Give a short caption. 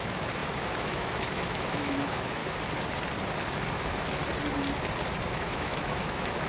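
Shallow water splashing and running over the ground in a steady, even wash.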